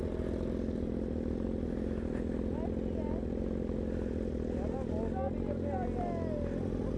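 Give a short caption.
Sport motorcycle engines idling and ticking over at walking pace: a steady low rumble with no revving.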